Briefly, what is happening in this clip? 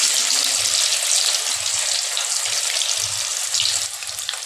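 Boiled pieces of elephant foot yam deep-frying in hot oil in a kadhai.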